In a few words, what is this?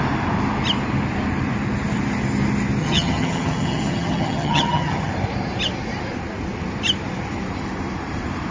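bird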